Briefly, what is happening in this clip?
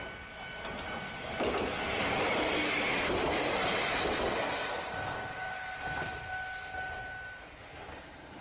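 Japanese railway crossing warning bell (the "kan-kan" sound) ringing in a steady repeating rhythm as a Kominato Railway train passes.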